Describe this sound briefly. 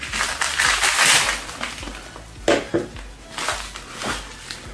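A small plastic mailer envelope being slit open with a small knife and pulled apart by hand, crinkling in a string of irregular rustles.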